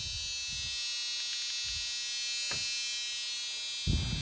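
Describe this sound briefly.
Hand-built H-bridge inverter board with 12 MOSFETs running continuously on test, giving a steady high-pitched electrical whine and buzz. A few low thuds and a click come through.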